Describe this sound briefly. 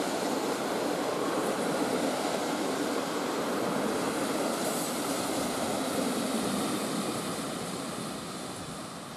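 SM42 diesel locomotive hauling a train of passenger coaches past at close range: its engine builds as it approaches.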